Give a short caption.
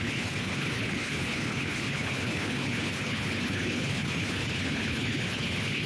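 Water falling down the face of a tall wall fountain, a steady, even splashing hiss.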